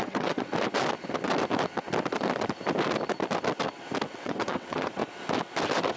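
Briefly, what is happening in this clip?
Wind buffeting the microphone in irregular gusts, held out the side of a moving GT22 diesel locomotive, with the locomotive's running noise underneath.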